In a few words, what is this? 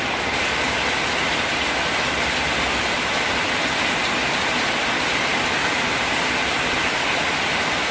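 background hiss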